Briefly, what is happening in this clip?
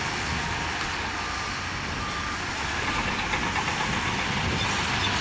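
Heavy diesel earthmoving machinery at work, its engine running steadily.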